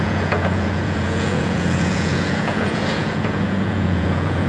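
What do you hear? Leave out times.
Caterpillar hydraulic excavators' diesel engines running steadily under load, with knocks and clatter of broken concrete being scooped and dropped by the buckets at irregular moments.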